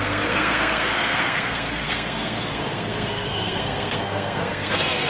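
Steady din of street traffic, engines and road noise. A couple of sharp clicks come about four seconds in, and a high thin tone starts near the end.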